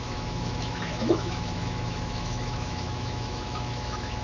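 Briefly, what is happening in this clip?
Steady water noise and a constant hum from the aquarium's filtration pumps.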